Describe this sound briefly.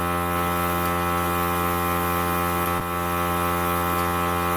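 A small makeup airbrush compressor running with a steady, even hum, driving a Dinair airbrush gun while foundation is sprayed onto the face.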